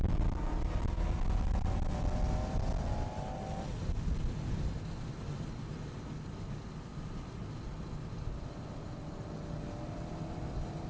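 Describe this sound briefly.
Alpine A110's turbocharged 1.8-litre four-cylinder engine heard from inside the cabin, accelerating hard up through the gears. Its note climbs steadily in each gear and resets lower at each upshift.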